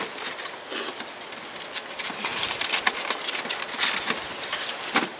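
Foam egg-carton floats and foam strips crackling, squeaking and clicking irregularly as they are pressed and rubbed into a beehive's sugar-water feeder.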